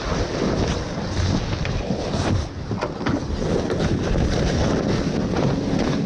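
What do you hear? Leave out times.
Spinnaker cloth rustling and crackling as it is hauled in by hand and stuffed down a hatch, over wind buffeting the microphone.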